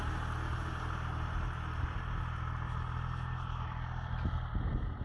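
New Holland TT55 tractor's diesel engine running steadily under load as it pulls a plough through the soil, its note fading near the end as the tractor draws away.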